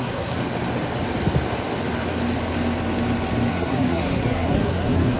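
Outdoor condensing unit of a 2017 Guardian 5-ton split-system air conditioner running. The condenser fan and compressor give a steady low hum, and a second, slightly wavering drone joins about halfway through.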